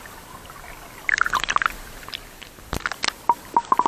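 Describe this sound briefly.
Water splashing and gurgling right against a camera held at and under the water's surface while a man swims.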